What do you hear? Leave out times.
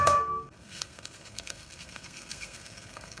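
Clinks of eggs and dishware being handled.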